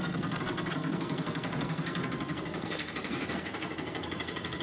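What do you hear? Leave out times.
Vehicle engine idling and running with a fast, even pulse.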